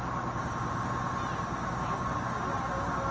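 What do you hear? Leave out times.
Passenger riverboat's engine running with a steady low drone and a constant high whine.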